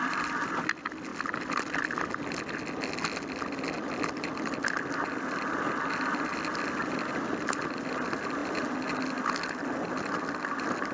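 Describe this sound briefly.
Mountain bike rolling over a dirt singletrack: a steady rumble of tyre and rattle noise.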